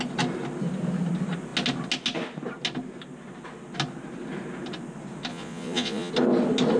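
Irregular sharp clicks and taps of hard plastic as hands fit the PVC drain pipe onto the garbage disposal's outlet under the sink.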